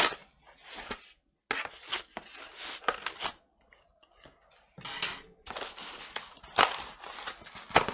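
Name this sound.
cardboard box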